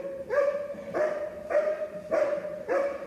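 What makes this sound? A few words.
dog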